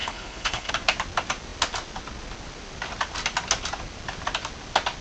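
Computer keyboard being typed on: a quick run of keystrokes, a pause, a second short run, then a single key press near the end as the command is entered.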